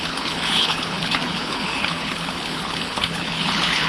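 Horizontal pillow packing machine running while it wraps instant-noodle blocks in film: a steady motor hum with a few light clicks from the mechanism.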